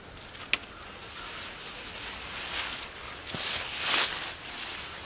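Nylon mesh bug netting rustling in the hands as its clips are fastened onto a paracord ridge line, with a sharp click about half a second in and softer rustles later.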